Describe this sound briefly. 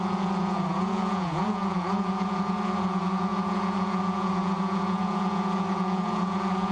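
DJI Phantom quadcopter's motors and propellers buzzing steadily at a hover, heard from on board the drone.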